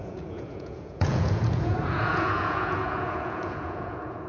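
A volleyball spiked hard: one sharp smack about a second in, ringing on in the echoing sports hall.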